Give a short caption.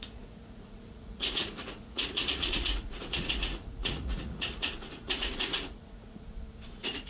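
Typing on a portable typewriter.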